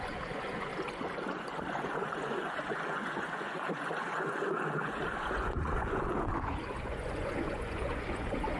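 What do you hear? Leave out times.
Steady wash of a small stream's flowing water, heard underwater through a GoPro's housing.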